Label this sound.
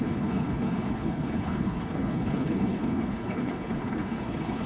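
train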